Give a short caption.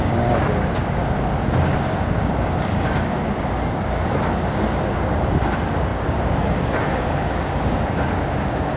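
Steady rumble of a fire boat's engine running.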